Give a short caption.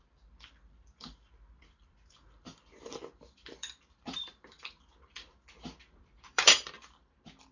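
Metal spoon clinking against ceramic bowls during eating, in scattered light taps, with quiet chewing between.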